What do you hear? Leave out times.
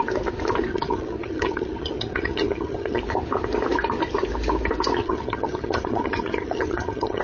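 Thick blended tomato, onion and pepper sauce bubbling in a hot pot as it is stirred, with many small irregular pops as bubbles burst.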